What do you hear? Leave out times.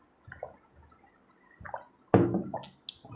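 Close-miked mouth sounds of a person eating fried rice with his hand: wet chewing, lip smacks and small irregular clicks.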